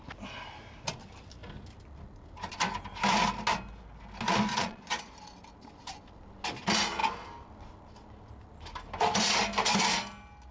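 Metal stove parts clanking and rattling against the stainless body of a small box-shaped wood stove as they are lifted out, in about six short bursts of metallic clatter.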